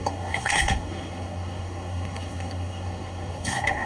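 Handling clicks and a short clatter from a small bench vise and a brass padlock being picked up and fitted together, with the loudest clatter about three-quarters of a second in and a few light clicks near the end.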